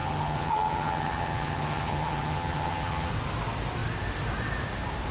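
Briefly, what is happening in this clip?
Outdoor ambience: short chirping calls that fall in pitch come at irregular intervals, a few of them louder, over a steady high-pitched hum.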